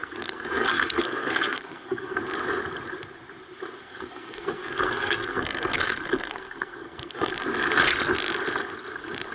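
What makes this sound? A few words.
river rapids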